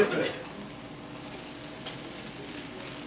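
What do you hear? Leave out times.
Food sizzling on a steel teppan griddle, a steady frying hiss.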